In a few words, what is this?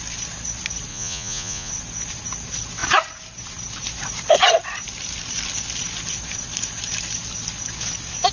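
dog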